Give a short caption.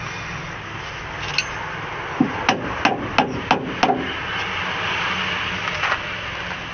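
Hammer blows on a car's front suspension control arm, knocking it into position to line up its bolt holes.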